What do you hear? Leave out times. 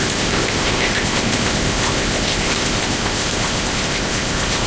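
Steady rain falling.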